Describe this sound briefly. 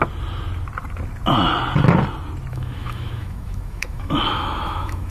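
Gloved hands handling ignition coils and plastic engine-bay parts: scattered small clicks and knocks.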